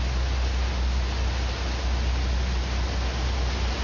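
A powerboat underway: a steady low engine drone under a constant rushing noise of wind and water.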